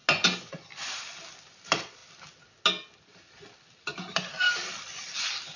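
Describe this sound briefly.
Metal spatula scraping and knocking against a stainless steel pan while sugar snap peas, carrots and chicken are stir-fried, the food sizzling in bursts with each toss.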